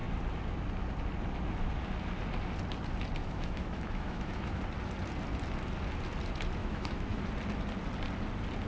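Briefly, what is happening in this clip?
Car driving on a wet road in the rain: a steady rumble and hiss of tyres and engine.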